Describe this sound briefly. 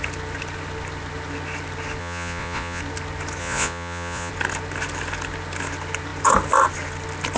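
Hands crinkling and pressing a sheet of white paper over a plastic cup, in scattered bursts of rustling.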